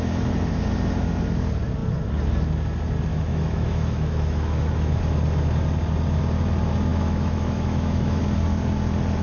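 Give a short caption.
Side-by-side UTV engine running steadily under way.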